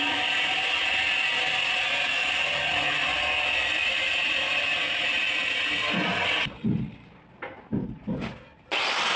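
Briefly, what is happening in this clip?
Angle grinder with a diamond blade cutting tile: a steady, loud grinding whine.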